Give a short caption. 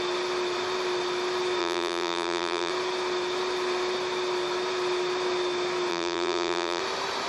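Vitamix Professional 500 blender running steadily, whipping heavy cream into whipped cream: a constant motor whine over a rushing noise.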